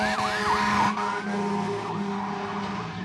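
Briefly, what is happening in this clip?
Fire engine sirens responding: long rising and falling wails, with steady low horn tones underneath.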